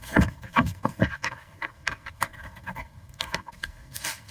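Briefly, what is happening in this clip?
Scattered knocks, snaps and crunching rustles from bamboo poles being handled and fitted on a lashed frame, and from feet on dry leaf litter.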